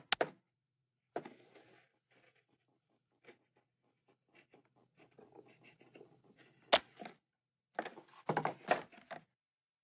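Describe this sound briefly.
Scattered small knocks, taps and scrapes of a small box and its lid being handled and pushed about on the floor.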